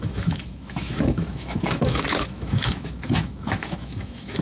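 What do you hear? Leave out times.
Splitting maul wrenched back and forth in a partly split cypress round, the wood creaking and cracking in irregular sharp snaps as the fibres tear.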